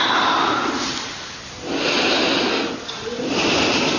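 A woman breathing slowly in and out while holding a yoga pose. One breath fades over the first second and a half, another comes about two seconds in, and a third starts near the end.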